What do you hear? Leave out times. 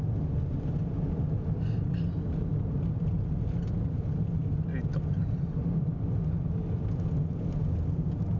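Steady, loud low rumble of wind and road noise inside a moving car's cabin, driving through a dust-laden outflow wind.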